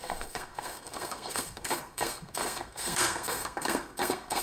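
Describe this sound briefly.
Aluminium foil crinkling and rustling as it is pressed and folded around a metal loaf pan.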